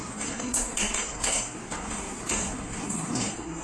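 About six light, irregular clicks and taps as a stainless steel pressure cooker, its lid and its handle are handled.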